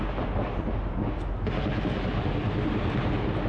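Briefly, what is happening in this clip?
A dense barrage of fireworks going off without pause: continuous booming and crackling.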